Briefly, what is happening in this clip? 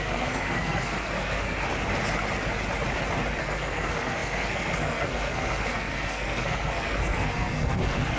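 Steady hiss of rain and water trickling from a small birdbath fountain.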